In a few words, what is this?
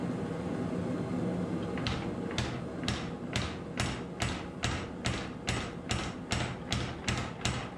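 power hammer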